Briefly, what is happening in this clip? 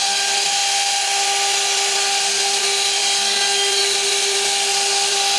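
A CNC router spindle runs with a steady whine while its bit cuts decorative grooves into a wood panel, with the hiss of the cutting over it.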